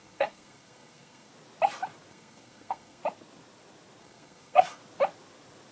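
A small dog barking softly in his sleep while dreaming: seven short woofs, mostly in pairs, the loudest about four and a half seconds in.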